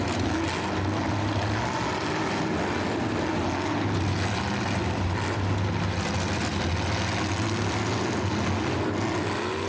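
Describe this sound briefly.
Several demolition derby cars' engines running together at a loud, steady din, revving up and down again and again, with a few faint knocks.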